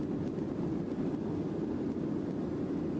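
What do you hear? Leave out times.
Steady engine and airflow noise of a jet airliner climbing after takeoff, heard inside the cabin at a window seat. It is loud and even, with most of its weight low and no change.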